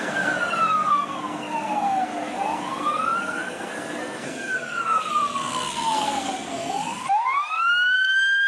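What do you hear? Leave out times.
Fire truck sirens wailing as responding apparatus pass, in three separate takes.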